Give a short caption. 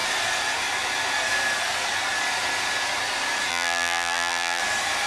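Havells HD3151 hair dryer running steadily on speed setting 2 with the heat on: an even rush of blown air with a thin, steady whine.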